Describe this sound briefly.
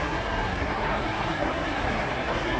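Freight wagons rolling past at close range, a steady clatter of wheels on rail.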